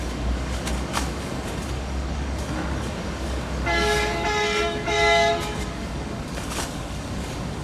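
A ferry's horn sounding two blasts about four seconds in, the second shorter, over a steady low rumble.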